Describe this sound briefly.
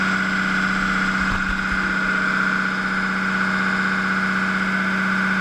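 MEP-005A 30 kW diesel generator set running at steady speed with a constant hum.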